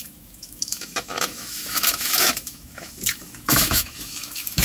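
A person chewing and crunching takeout food, with small mouth clicks. Near the end come two louder bursts of handling noise.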